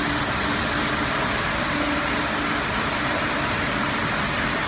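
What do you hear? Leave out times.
Automatic bottle brush washing machine running steadily: a constant mechanical whirring noise from its rotating brushes and conveyor, with a low hum that fades in and out.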